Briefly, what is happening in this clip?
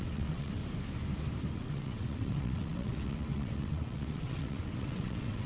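Fishing boat running at speed at sea.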